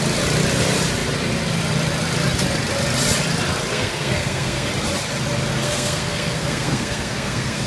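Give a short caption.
A go-kart circling the track, its motor running steadily with a continuous hum and one held tone throughout.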